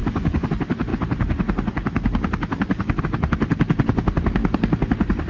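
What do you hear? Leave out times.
Robinson R44 Clipper II helicopter running, heard from inside the cabin: the steady, fast beat of its two-bladed main rotor over the drone of its six-cylinder piston engine, unchanged through the approach and touchdown.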